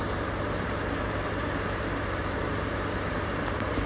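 Steady low background hum with an even noise underneath, and a single brief click near the end.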